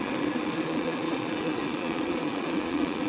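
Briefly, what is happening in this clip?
Handheld butane gas torch on a canister burning steadily.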